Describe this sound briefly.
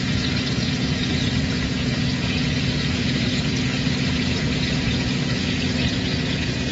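Tap water running steadily into a plastic bowl of leftover marinade juices.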